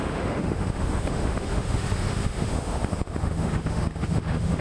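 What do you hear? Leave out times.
DJI Phantom quadcopter's motors and propellers buzzing loudly and steadily, picked up close by the camera riding on the drone. The pitch wavers up and down at times as the motors speed up and slow down while it manoeuvres, with some rushing air on the microphone.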